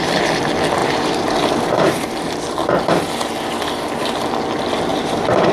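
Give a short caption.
Creamy sauce of chile strips, sour cream and melted cheese bubbling at a boil in a frying pan while a wooden spatula stirs it, with a few short scrapes of the spatula against the pan.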